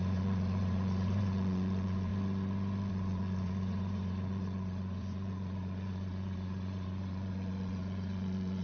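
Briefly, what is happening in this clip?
2009 Lamborghini Murciélago's V12 on an aftermarket exhaust, idling.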